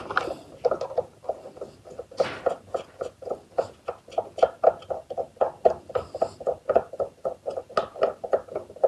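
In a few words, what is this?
cotton swab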